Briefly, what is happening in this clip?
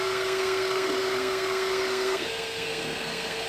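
Creality Ender-2 Pro 3D printer printing PLA with its fans at full speed: a steady whir with a steady whine.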